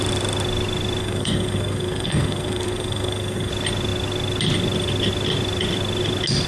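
Sharp, scattered clicks and knocks of hydraulic motor parts being handled during disassembly, about eight in all, the loudest near the end, over a faint steady high whine.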